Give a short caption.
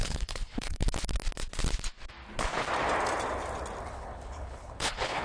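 Firecrackers going off in tin drink cans.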